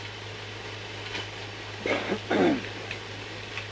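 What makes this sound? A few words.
film soundtrack noise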